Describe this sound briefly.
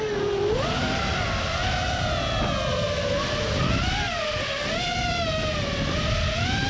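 Motors and propellers of a 5-inch FPV quadcopter whining, the pitch rising and falling with throttle.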